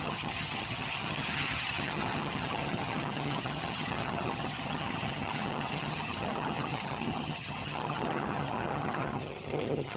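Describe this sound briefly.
A Suzuki car driving on a rain-soaked road, heard from inside the cabin: a steady rush of tyre hiss on wet asphalt and wind noise.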